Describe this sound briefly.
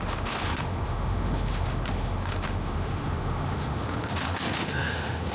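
Scattered rustling and crackling from seed and its bag or container being handled at ground level: a few short crackles.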